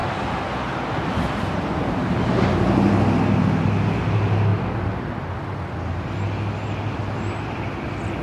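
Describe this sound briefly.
Outdoor railway ambience of a steady engine rumble.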